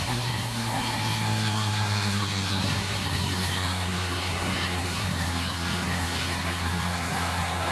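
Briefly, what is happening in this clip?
Constant rushing of motorway traffic.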